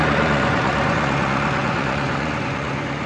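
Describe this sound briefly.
Farm tractor engine running steadily.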